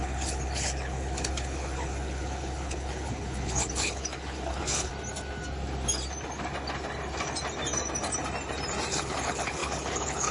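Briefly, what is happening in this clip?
Diesel engine of a Komatsu D31P crawler bulldozer running steadily under load, with frequent short metallic clanks and knocks throughout.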